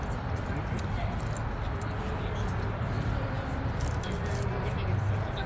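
Indistinct background conversation over a steady low hum; no one speaks clearly close by.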